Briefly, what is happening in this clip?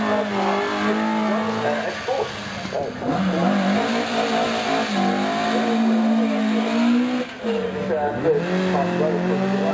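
Race-prepared saloon car engines revving hard and accelerating away from a sprint start line, the pitch climbing and dropping again and again through gear changes.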